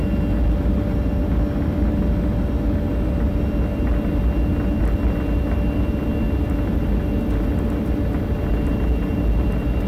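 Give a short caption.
Jet airliner's engines at takeoff thrust heard from inside the passenger cabin, a steady loud hum with a high whine.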